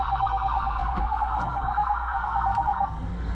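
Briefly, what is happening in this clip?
Police car siren sounding a fast warble that holds steady in pitch.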